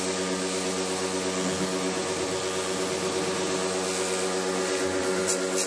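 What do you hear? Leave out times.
Electric pressure washer running steadily, its motor and pump humming under load while the water jet hisses against the air conditioner's coil fins.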